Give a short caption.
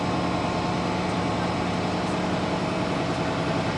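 Semi-truck diesel engine running steadily, heard from inside the cab while the truck moves at low speed.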